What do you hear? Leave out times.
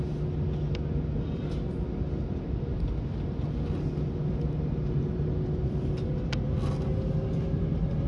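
An Airbus A321's IAE V2500 turbofan engines spool up to takeoff thrust, heard from the cabin.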